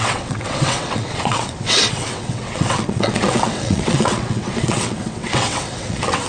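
DF83 coffee grinder's grind-adjustment ring being turned by hand, the burr carrier's threads rubbing with irregular small clicks, the two sharpest about one and a half seconds in and just past four seconds. The ring is being wound toward the zero point where the burrs meet.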